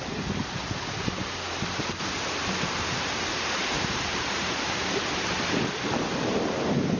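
Steady loud rushing of water pouring over a rock ledge at the top of a waterfall, with wind buffeting the microphone.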